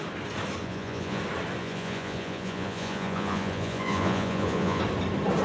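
Freight train cars, mostly tank cars, rolling past close by: steel wheels clattering over the rail joints with a steady rumble.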